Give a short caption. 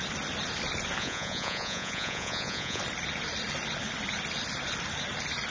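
Steady rush of a flowing stream, an even, unbroken sound.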